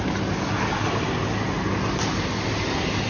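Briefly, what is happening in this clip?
Rug-washing work: a steady motor hum under a rushing hiss of water.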